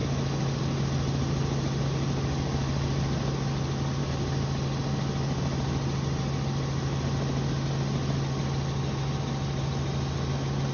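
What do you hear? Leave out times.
Helicopter in flight: a steady, loud low drone of engine and rotor.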